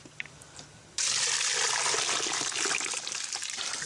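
Hot, freshly distilled milk vodka being poured into an enamel pot: a steady splashing pour that starts abruptly about a second in.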